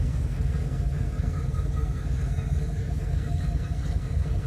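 2TE10Ut diesel locomotive idling: a steady, loud low rumble.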